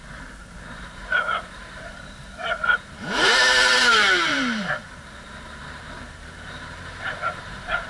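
Sport motorcycle engine revved once, about three seconds in: the pitch rises quickly and then falls away over about a second and a half.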